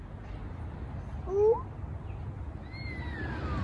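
Two faint cat-like calls: a short call bending up in pitch about one and a half seconds in, then a longer call falling in pitch near the end.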